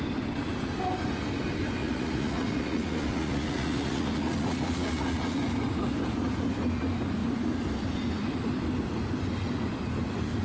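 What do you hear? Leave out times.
Double-stack container well cars of a Union Pacific intermodal train rolling steadily past: a loud, continuous low rumble and clatter of steel wheels on the rails.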